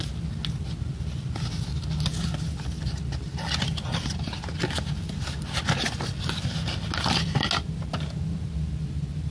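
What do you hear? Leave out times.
Small cardboard bulb box handled and opened by hand: scattered taps, scrapes and rustles of cardboard.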